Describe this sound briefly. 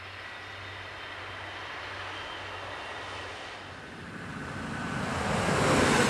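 Diesel railcars running past on the line. First a steady engine and wheel noise from a DB Class 612 passing at a distance.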